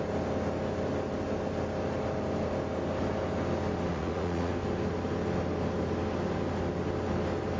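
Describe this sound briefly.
Light aircraft engine and propeller droning steadily in cruise, heard inside the cockpit of a Flight Design CTSW with a steady hiss over the engine note.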